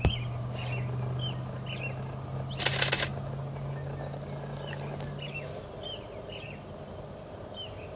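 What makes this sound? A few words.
bird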